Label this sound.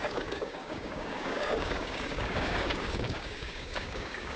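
wind noise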